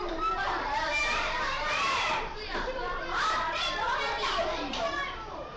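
A classroom full of young children talking and calling out at once, many high voices overlapping with no pause.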